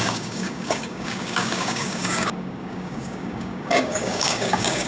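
Cardboard pizza box being handled: a few short taps and scrapes, with a cluster of them about three and a half seconds in as the lid is opened.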